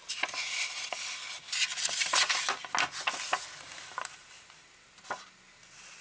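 Paper rustling and crackling as a folded quick start guide leaflet is handled and opened out, with a sharp crackle about two and a half seconds in. Two light ticks follow near the end.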